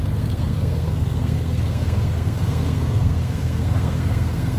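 Tour boat's engine running steadily, a low even hum with no change in speed.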